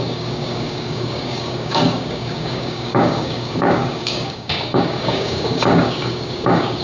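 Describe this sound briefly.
Kitchen knife chopping rhubarb stalks against a wooden butcher-block cutting board.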